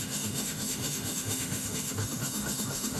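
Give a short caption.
A steel kitchen knife is rubbed back and forth on a diamond sharpening stone, a steady gritty rasping with a few short pauses. It is grinding down the shoulder behind the edge, not the edge itself.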